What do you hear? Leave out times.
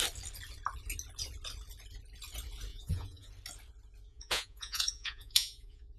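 Clear plastic packaging bag crinkling and crackling in irregular bursts as it is handled and opened.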